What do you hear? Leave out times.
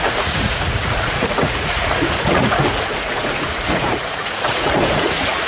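Choppy water lapping and slapping against a small boat's hull in irregular knocks, with wind buffeting the microphone.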